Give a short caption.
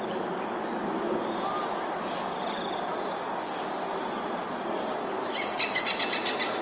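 Insects shrilling steadily at high pitch over a steady background hiss.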